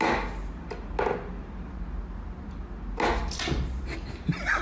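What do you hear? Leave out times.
Wooden knocks from a wooden whack-a-mole cat toy box as its pegs are pushed and a cat's paws strike at the holes.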